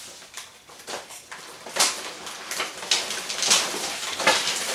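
Plastic wrapping of bagged firework rocket assortment packs crinkling and rustling as the packs are handled, in a string of irregular short rustles.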